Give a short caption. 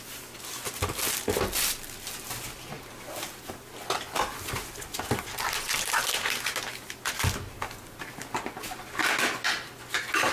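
Crinkling and tearing of trading-card packaging: a football card box is unwrapped and its foil packs are torn open. The rustles come in irregular bursts.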